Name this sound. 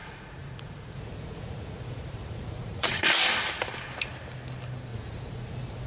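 air rifle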